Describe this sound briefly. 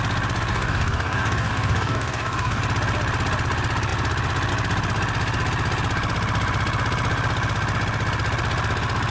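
Inboard engine of a small wooden fishing boat running steadily with the boat under way.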